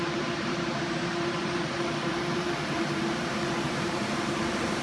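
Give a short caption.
Test stand's 12,000 rpm electric drive motor running and speeding up, belt-driving an unloaded GM one-wire alternator that is not yet charging.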